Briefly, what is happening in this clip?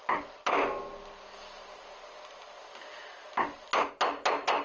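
A plastic-headed mallet striking a steel leather punch to drive it through leather: two knocks.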